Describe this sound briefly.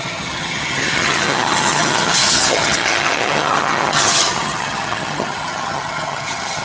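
Road traffic.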